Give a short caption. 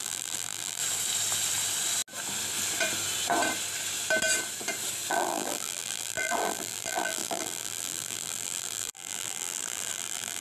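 Chopped onions sizzling in hot oil in a metal pot, with a metal spatula scraping and clicking against the pot in bursts as they are stirred.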